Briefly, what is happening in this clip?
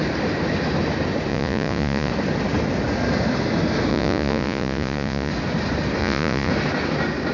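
Mixed freight train's boxcars and gondolas rolling past close by: a steady, loud rumble of steel wheels on rail, with repeated clickety-clack over the rail joints.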